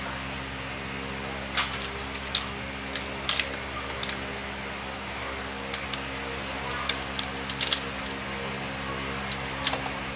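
Bundles of long beans being picked up and handled on a counter: scattered light clicks and rustles, about a dozen, over a steady low electrical hum.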